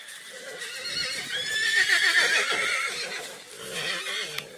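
Black Forest draft horse whinnying: a loud, long, quavering neigh about a second in, followed by a shorter call near the end.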